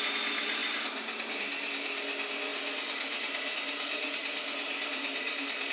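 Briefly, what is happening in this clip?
10-inch Rikon bandsaw running and ripping a block of olive wood, a steady machine sound.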